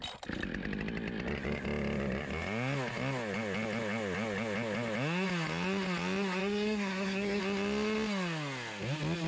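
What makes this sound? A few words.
chainsaw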